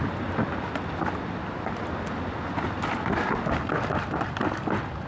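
Running footsteps on a dirt woodland trail littered with dead leaves and twigs: quick, irregular steps start about two and a half seconds in, are loudest near the middle and fade as the runner moves away, over a steady outdoor hiss.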